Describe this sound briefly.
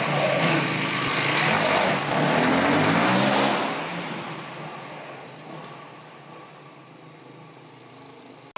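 Yamaha WR450F single-cylinder four-stroke dirt bike engine revving hard and easing off as it is ridden around, in three loud spells with quieter running between.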